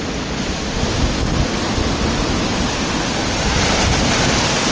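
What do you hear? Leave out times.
Rough storm surf breaking and washing up a beach, a steady rush of water noise, with wind rumbling on the microphone underneath.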